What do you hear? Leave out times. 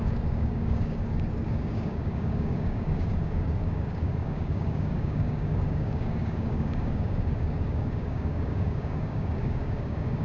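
City bus engine and drivetrain running as the bus drives, heard from inside the cabin with road noise.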